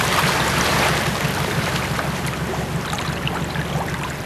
Water in Port Racine, the littlest harbor in France, Zoom H6
Saint-Germain-des-Vaux, France, 8 December 2015